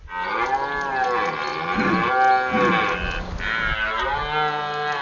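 Red deer stag giving its rutting roar: two long calls, one straight after the other, the second beginning a little past halfway.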